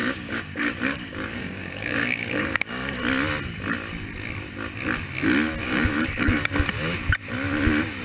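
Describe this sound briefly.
KTM 250 dirt bike engine heard up close from the bike itself, revving up and down repeatedly as the throttle is worked along a rough trail, with knocks and rattles from the bike over the bumps.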